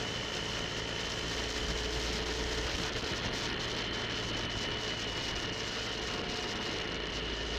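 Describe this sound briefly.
BMW R 1250 GS Adventure's boxer twin engine running at road speed, the low engine note swelling and easing a few times with the throttle, under steady wind and tyre noise.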